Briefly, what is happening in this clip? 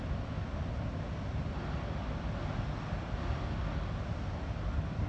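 Steady low rumble of a harbour tug's engines, mixed with wind buffeting the microphone.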